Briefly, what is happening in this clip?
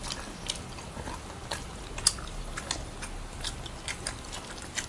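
Close-up eating sounds of two people chewing chicken adobo and rice: irregular wet smacks and clicks of mouths and lips.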